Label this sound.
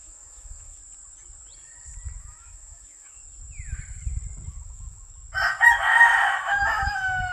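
rooster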